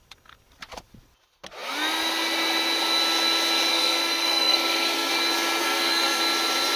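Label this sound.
heat gun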